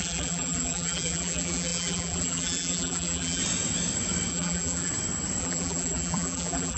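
Outdoor ambience: a steady low rumble under a constant thin high whine, with faint short chirps about once a second and a sharp click near the end.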